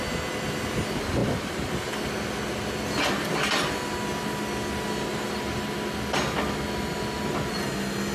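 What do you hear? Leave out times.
JCB 535-140 telehandler's JCB Tier 3 diesel engine running steadily while the boom and stabiliser hydraulics are worked, its pitch stepping up and down a few times. A few sharp short knocks sound over it.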